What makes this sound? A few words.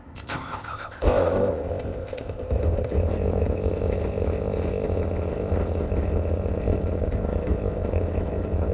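car engine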